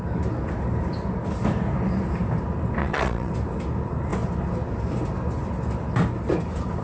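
Kitchen cupboard doors opening and closing: a knock about three seconds in and two more close together near the end, over a steady low hum.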